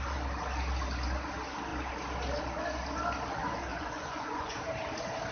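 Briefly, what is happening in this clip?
Heavy rain falling steadily, splashing on a wet concrete ledge: an even hiss with faint scattered drop ticks.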